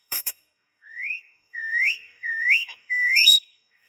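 A run of four short rising whistles, one about every half second, the last breaking into a brief shrill chirp; two sharp clicks come just before them.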